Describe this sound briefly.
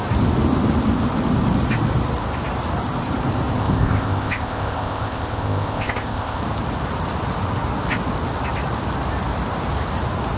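Heavy rain falling steadily on roofs and a wet road.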